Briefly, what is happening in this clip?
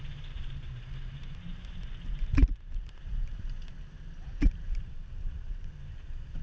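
Wind buffeting and road rumble on a camera riding along on a mountain bike rolling over asphalt, a steady rough noise.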